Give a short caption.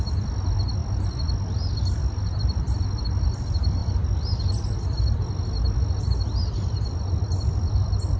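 Steady high-pitched insect trilling.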